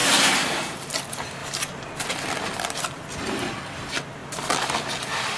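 Cardboard delivery box being handled: the lid is folded back with a papery rustle in the first second, then light scattered clicks and rubbing as the box is shifted on the table.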